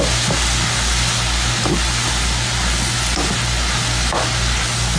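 Shredded cabbage and vegetables sizzling steadily in a frying pan as they are stirred with a spatula, which knocks sharply against the pan a few times.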